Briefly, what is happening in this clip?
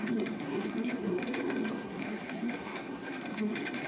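Steady low outdoor background rumble with a faint high whine and a few light ticks.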